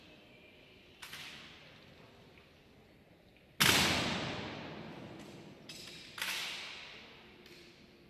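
Honor guards' drill: several sharp strikes on a hard floor, the loudest about halfway through, each ringing on in a long hall echo.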